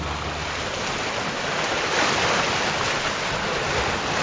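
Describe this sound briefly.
Bow wave of a C&C 39 sailboat under sail rushing and splashing along the hull, with wind noise on the microphone.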